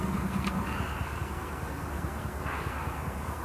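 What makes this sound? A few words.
engine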